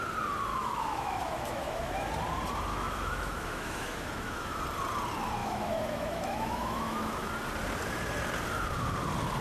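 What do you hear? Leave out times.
Emergency vehicle siren wailing.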